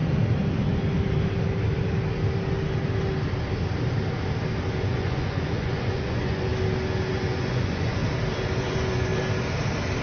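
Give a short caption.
Steady jet aircraft noise on the ground: a low rumble with a steady whine over it, heard from inside an airliner cockpit.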